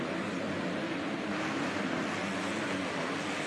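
Several motocross bikes racing in a pack, their engines revving up and down in an overlapping drone inside an indoor arena.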